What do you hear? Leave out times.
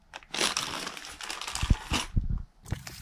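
Packaging being handled: a clear plastic bag of bolts crinkling and rustling in the hands in repeated bursts.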